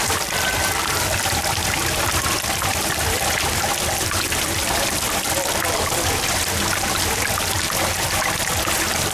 The sound of the water of the fountain in the main square in Nova Gorica.